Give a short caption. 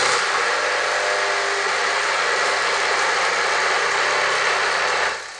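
The electric motor of a homemade table saw built from a circular saw, switched on with its rotor burnt out: it runs loud and rough with a strong hum and gives off smoke as it fails.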